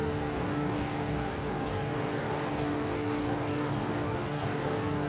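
Steady hum of an MTR Tsuen Wan Line train standing at an underground platform, two steady tones over a constant rumble, with no rise or fall of motor pitch.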